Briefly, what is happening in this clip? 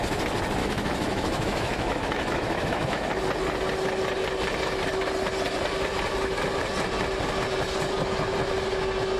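LMS Stanier 8F steam locomotive 48624 passing close at speed with its train, a steady rush of running noise with wheels clattering on the rails. A steam whistle gives three long blasts on one steady note.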